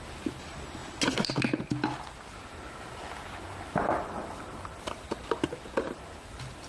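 An empty plastic bottle knocked off a stack of plastic bowls, clattering in a quick cluster of hollow knocks about a second in. A few lighter knocks and taps follow later.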